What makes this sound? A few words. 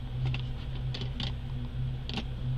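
pens in tin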